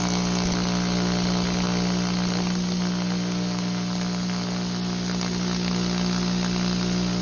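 AC TIG welding arc from a buzz-box welder with a high-frequency start box, laying a bead on a cracked cast clutch housing: a steady electrical buzz with a crackling hiss, which cuts off at the end.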